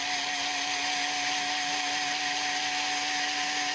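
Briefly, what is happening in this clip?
Small handheld rotary tool with a felt polishing bit, spinning a quartz egg polish with 50,000-grit diamond powder. The motor comes up to speed just as it starts.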